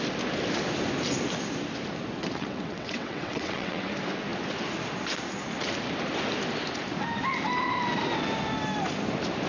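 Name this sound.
rooster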